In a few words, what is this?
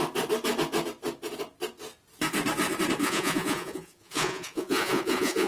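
sandpaper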